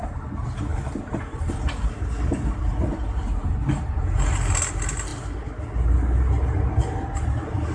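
Road noise inside a moving car's cabin: a steady low rumble of engine and tyres, with a few faint ticks and a brief hiss about four and a half seconds in. The rumble grows louder from about five and a half seconds in.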